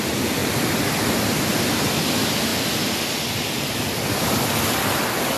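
Sea surf breaking and washing around a wooden groyne in a steady rush, with wind blowing across the microphone.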